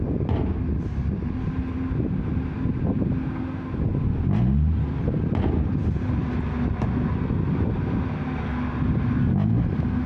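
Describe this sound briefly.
Six-wheel dump truck's diesel engine running while the raised tipper bed is worked, its revs rising and falling a few times. About a dozen sharp knocks come at irregular spacing over the engine.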